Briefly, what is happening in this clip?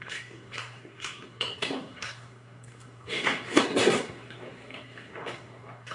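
A metal spoon clinking and scraping on a ceramic plate in a run of short, irregular clicks while someone eats, with mouth sounds from eating soft pie and ice cream.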